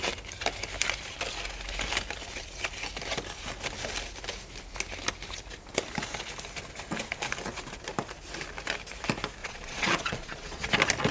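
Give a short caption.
Birch bark strips crackling and rustling as hands handle them and pull them through one another.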